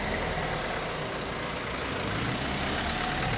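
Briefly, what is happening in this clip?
Road traffic crossing the level crossing.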